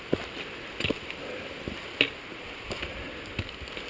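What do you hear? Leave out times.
Hiking footsteps and the sharp, irregular clicks of trekking-pole tips striking rock on a stony trail, over a steady background hiss.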